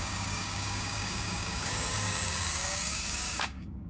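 Cordless drill running steadily, spinning a cut-off Allen key used as a hex bit on the sensor's bolts. It stops with a click about three and a half seconds in.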